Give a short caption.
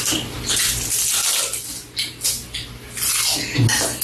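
Metal chopsticks clicking and tapping irregularly against bowls and a steel serving tray while eating, over a low steady hum.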